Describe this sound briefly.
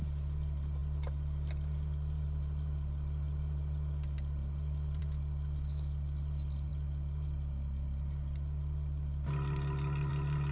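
Ferrari 812 GTS's 6.5-litre V12 with a Novitec exhaust starting up.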